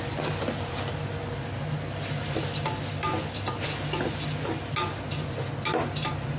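Wooden spatula stirring and scraping cooked rice into fried vegetables in an aluminium pot, with scattered scrapes and clicks and two sharp knocks on the pot near the end, over a steady low hum.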